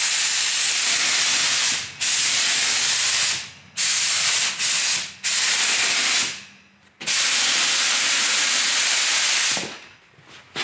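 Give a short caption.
Gravity-feed air spray gun spraying paint.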